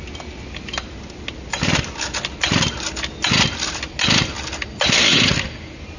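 Two-stroke chainsaw with a 36-inch bar being pull-started: five short bursts of the engine turning over on the recoil cord, about one every second, the last the loudest and longest. The engine does not catch.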